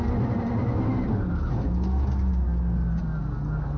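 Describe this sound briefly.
Volvo 940 rally car's engine heard from inside the cabin at full stage pace, revving up hard and dropping back again and again through gear changes and lifts.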